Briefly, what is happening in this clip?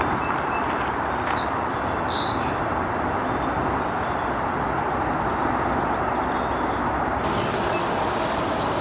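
A steady hum of distant traffic.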